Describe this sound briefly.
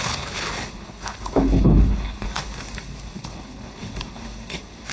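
Hands handling a Louis Vuitton Emilie wallet in embossed leather.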